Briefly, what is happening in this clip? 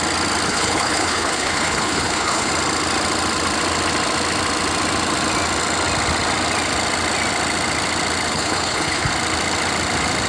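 Volvo V60 T8 Twin Engine's 2.0-litre four-cylinder petrol engine idling steadily, heard with the bonnet open.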